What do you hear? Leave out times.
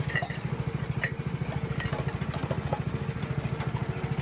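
Motorized sugarcane juice crusher running steadily as it presses cane, its engine hum continuous.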